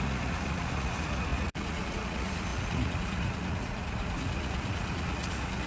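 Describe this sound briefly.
Heavy diesel vehicles, buses and trucks, running at idle in a stalled traffic queue: a steady low engine rumble over a haze of traffic noise.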